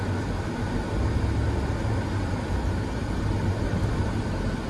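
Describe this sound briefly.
Road and engine noise of a moving car: a steady low rumble that swells a little a few times.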